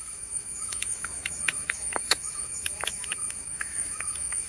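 Outdoor insect chorus: a steady, high-pitched buzz with many short chirps and ticks scattered through it.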